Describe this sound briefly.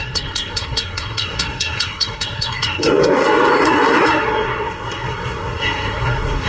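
A steam locomotive working.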